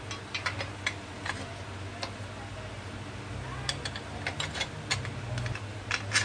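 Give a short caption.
Scattered light metallic clinks and taps as steel motorcycle parts are handled and fitted, a steel bracket plate set against the frame beside the engine. A low steady hum runs underneath.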